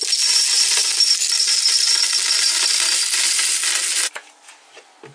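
Roasted coffee beans poured from a glass jar into a Happycall blender's clear plastic jar, a dense, steady rattle of beans striking the plastic and each other. It stops abruptly about three and a half seconds in, leaving a few faint knocks.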